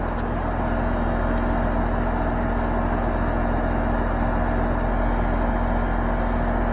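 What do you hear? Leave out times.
Central air conditioner's outdoor condenser unit running: a steady hum of the compressor and condenser fan, with a low tone and a higher tone held evenly throughout.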